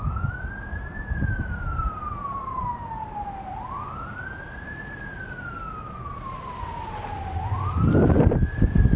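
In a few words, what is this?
siren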